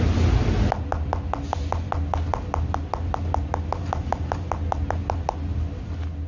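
Quick, evenly spaced fingertip taps on iPod touch touchscreens, about five a second, starting about half a second in and stopping near the end, over a low steady hum.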